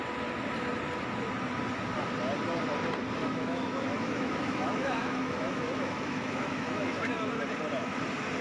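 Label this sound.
background noise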